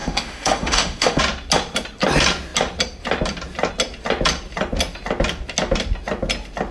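Hydraulic shop press being hand-pumped, its pump lever and valves clicking about three or four times a second, with now and then a louder clank, as it presses a worn front wheel bearing out of its carrier.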